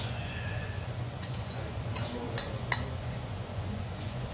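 Metal chopsticks clinking against a stainless-steel bowl, a handful of light clinks in the middle seconds, over a steady low hum.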